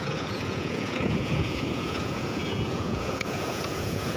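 A section of a concrete bridge and its earth fill collapsing into the river, with a low rumble about one and a half seconds in over a steady rush of moving water and wind on the microphone.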